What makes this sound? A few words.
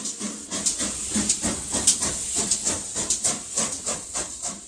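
steam locomotive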